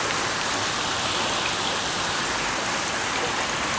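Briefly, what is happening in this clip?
Water running steadily in a thin sheet over the granite table of the Civil Rights Memorial fountain, an even splashing rush.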